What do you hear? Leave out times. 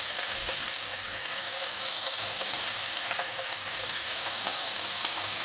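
Duck aiguillettes searing in hot duck fat in a frying pan.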